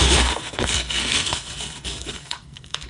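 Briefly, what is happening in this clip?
A wooden stick scraping and smoothing wet epoxy around a plastic inset handle recess in a foam board, with light scrapes and clicks.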